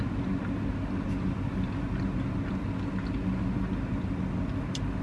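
Steady low hum of a parked car running, heard inside the cabin, with faint clicks of chewing and one sharper click about four and a half seconds in.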